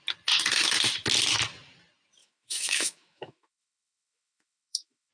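A deck of tarot cards being shuffled by hand: a burst of rapidly flicking cards lasting about a second from just under half a second in, then a shorter burst around two and a half seconds in, with a few light clicks of card handling.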